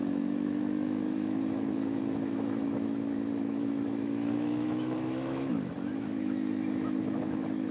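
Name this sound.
motorcycle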